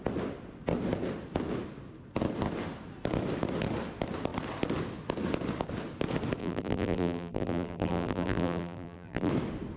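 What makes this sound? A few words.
firecrackers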